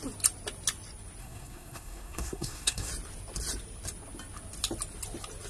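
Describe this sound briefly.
Eating sounds of rice and curry eaten by hand.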